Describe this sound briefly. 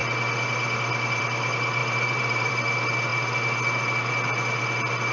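Metal lathe running with a boring bar taking a dry cut inside a bore.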